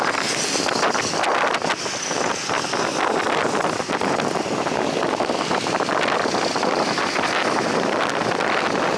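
Loud wind buffeting the microphone of a phone carried on a moving motorbike, over motorbike engines and road traffic running underneath.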